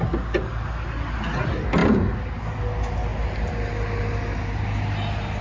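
Bonnet of a Mercedes Sprinter van slammed shut about one and a half seconds in: one loud bang with a short metallic ring. Under it, the steady low hum of the van's 3.0 CDI V6 diesel idling.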